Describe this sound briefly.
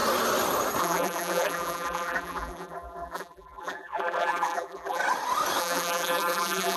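Losi 5ive-T 1/5-scale RC truck, Castle 2028 brushless motor on 8S, driving on wet soil: motor, drivetrain and tyre noise that swells and fades several times as the truck speeds up, passes and draws away, with brief sudden drops when the throttle is let off.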